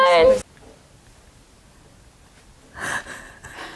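A woman holding one long high vocal note, which breaks off about half a second in; after a silent gap, from about three seconds, a few short breathy bursts of a woman's laughter.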